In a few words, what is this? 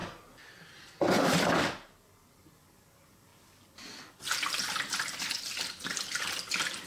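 pouring liquid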